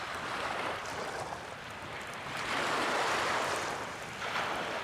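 Small sea waves lapping and breaking at the water's edge, the wash swelling and fading about three times, with some wind.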